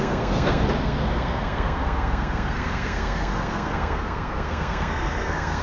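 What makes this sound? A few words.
siren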